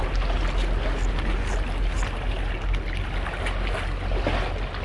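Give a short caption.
Sea washing against seawall rocks, with wind rumbling on the microphone.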